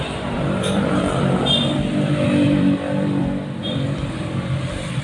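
A motor vehicle engine running with a steady low hum, loudest around the middle.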